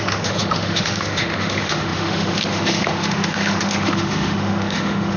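Raccoon chewing and crunching food close by: a run of small irregular clicks and crackles over a steady low hum.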